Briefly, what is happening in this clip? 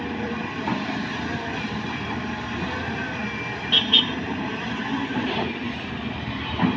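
Volvo crawler excavator's diesel engine and hydraulics running steadily under working load as it swings a loaded bucket to a dump truck, empties it and swings back.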